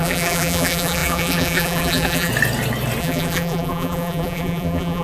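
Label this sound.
pouring liquid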